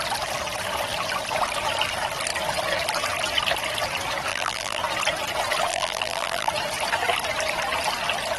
Berlin Buch, Lietzengraben / Graben 30 Hobrechtsfelde - water flow
sound of water flow near confluence of Graben 30 and Liezengraben ditches
(Tascam DR-100 MK3)
Deutschland, 17 April